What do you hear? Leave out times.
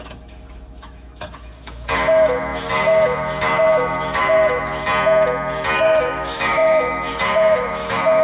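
Cuckoo clock ticking.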